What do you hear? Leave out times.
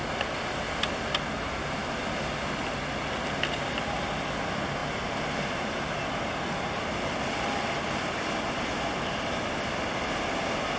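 Steady low rumble of a harbour tug's diesel engine as the tug passes close by, over a constant wash of water and wind noise.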